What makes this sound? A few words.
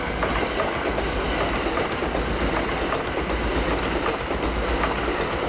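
crossing bell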